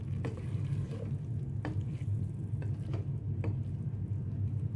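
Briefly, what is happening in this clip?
A spatula stirs minced meat, tomatoes and onions frying in a metal pot: a soft sizzle with irregular scrapes and knocks of the spatula against the pot, over a steady low hum.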